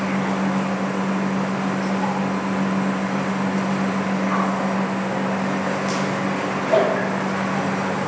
tondatei.de: hamburger hafen rickmer rickmers - maschinenraumatmo
schiff, maschinenraum, motor, tropfen
March 2010